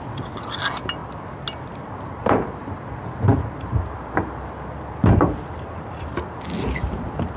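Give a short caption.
Hard knocks and clinks of a solid ice ball being handled, turned and set down on a cloth-covered table, along with a hammer being laid on the tabletop.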